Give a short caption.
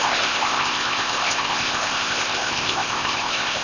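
Water splashing and trickling steadily into a koi pond from its waterfall inlet, a continuous even rush.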